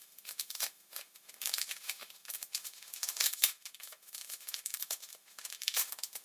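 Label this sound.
card pack wrapper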